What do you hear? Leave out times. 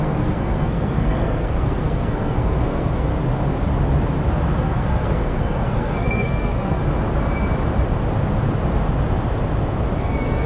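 City ambience heard from high above: a steady low rumble of distant traffic.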